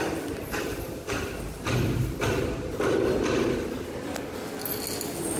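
Footsteps on a tiled floor, about two steps a second, as someone walks through an empty room, with a single sharp click near the end.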